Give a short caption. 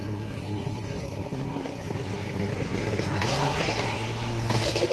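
Several dirt bikes ride past one after another, their engines rising and falling in pitch as each one comes up and goes by.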